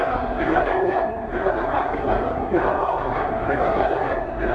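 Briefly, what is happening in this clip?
A line of fraternity new members chanting loudly in unison, in long sustained phrases with brief breaks, against crowd noise.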